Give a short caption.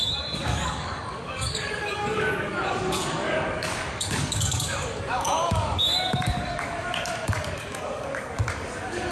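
Indoor volleyball game in a large echoing gym: players' shouts and chatter, with repeated sharp knocks of the volleyball being hit and bounced on the hardwood floor. Brief high squeaks, as of sneakers on the court, come a few times.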